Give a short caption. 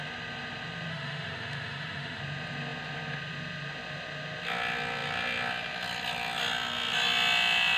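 6-inch bench grinder running with a steady hum.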